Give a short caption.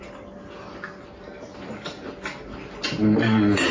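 Forks and knives tapping and clinking lightly on ceramic dinner plates, a few scattered ticks.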